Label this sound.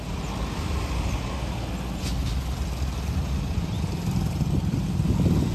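road traffic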